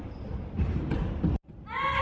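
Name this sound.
shout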